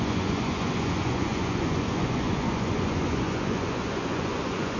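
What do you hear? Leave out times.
Niagara Falls: the rapids of the Niagara River and the American Falls, a steady, unbroken rush of falling and churning water.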